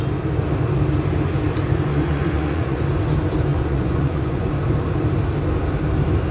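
Steady low hum and rumble of running kitchen equipment, with a faint held tone over it.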